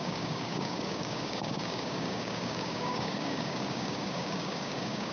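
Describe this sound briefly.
Steady hiss of rain falling on deep street flood water.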